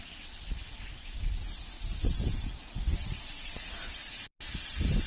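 Hot ghee sizzling steadily in a steel kadhai as batter-coated raw-banana vadas deep-fry, with a few soft low knocks. The sound cuts out briefly near the end.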